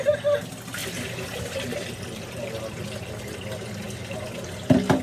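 Kitchen tap running steadily into the sink, with short louder sounds just after the start and about four and a half seconds in.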